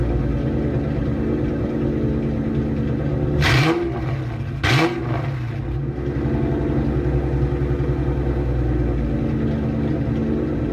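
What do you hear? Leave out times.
Ford Mustang GT V8 idling through an SLP Loudmouth 1 cat-back exhaust.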